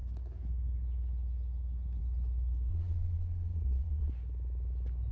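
DS18 Elite Z-15 15-inch subwoofer playing a 20 Hz test tone in free air, a loud, steady deep drone with a rough buzz over it as the cone makes long excursions.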